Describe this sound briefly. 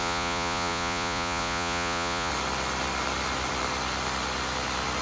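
A Makita DHR202 18V cordless rotary hammer and a corded 220V rotary hammer hammer-drilling together into a concrete block, the cordless one with a 12 mm bit and the corded one with a 10 mm bit. A quieter motor hum comes first.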